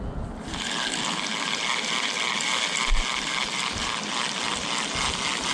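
Spinning reel being cranked: a steady whirring hiss from the reel that starts suddenly under half a second in, with one low thump about two and a half seconds in.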